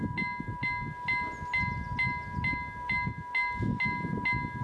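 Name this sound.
crossing bell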